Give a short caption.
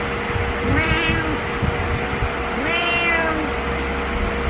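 Domestic cat meowing insistently to wake its owner.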